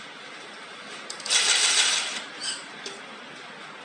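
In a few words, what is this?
taping machine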